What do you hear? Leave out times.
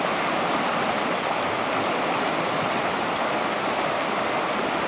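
River water rushing over rocks in a whitewater rapid, a steady noise.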